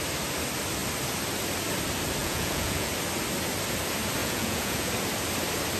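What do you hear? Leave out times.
Waterfall cascading down rock faces: a loud, steady rush of falling water.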